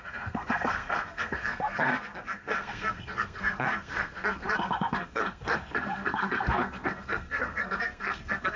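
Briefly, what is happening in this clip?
Golden 300 duck hen giving rapid, harsh quacks at close range, a defensive call while she guards her newly hatched ducklings.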